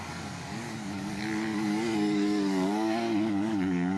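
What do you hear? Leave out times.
Enduro motorcycles racing past, engines revving up and down hard as the riders work the throttle.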